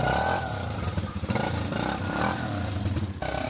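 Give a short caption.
Quad bike (ATV) engine running and revving.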